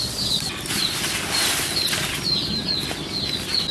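Oil sizzling gently around a paste frying in a wok, with small birds chirping quickly and over and over in the background. A couple of sharp clicks, one under a second in and one about two seconds in.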